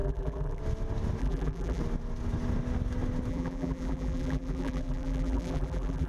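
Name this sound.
car engine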